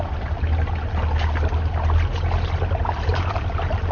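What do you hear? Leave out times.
Shallow rocky stream trickling, with splashes and sloshing as a clay pot is lifted out of the water and carried while wading.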